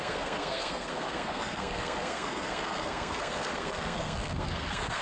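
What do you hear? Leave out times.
Fast river current rushing steadily, with wind rumbling on the microphone.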